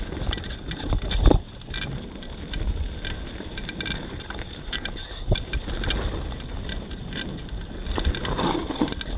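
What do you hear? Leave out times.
YT Tues downhill mountain bike rolling down a dirt singletrack.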